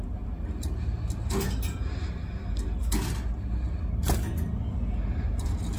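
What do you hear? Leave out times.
Irregular short clicks and light rustles over a steady low hum.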